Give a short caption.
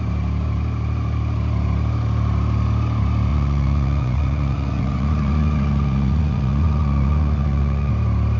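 Triumph Street Triple 675R's 675 cc three-cylinder engine idling steadily.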